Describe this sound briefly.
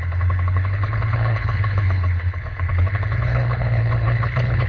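Flandria 50 cc two-stroke trials motorcycle engine running at low speed, heard close up from the bike itself.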